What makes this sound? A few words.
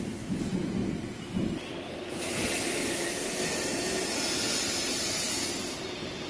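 ambient noise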